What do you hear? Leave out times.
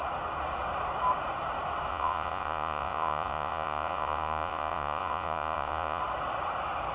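RWM Moscow time signal on shortwave, heard through a Sangean ATS-909X2 portable receiver tuned in upper sideband.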